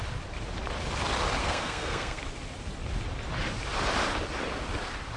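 Wind rushing over a body-worn camera's microphone while skiing fast down a steep slope, a steady low buffeting. Louder swishes of skis on the hard snow come about one and a half and four seconds in.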